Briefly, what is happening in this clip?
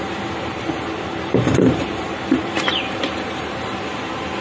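A hand mixing oil into whole-wheat flour in a stainless steel bowl, with a few sharp knocks against the bowl.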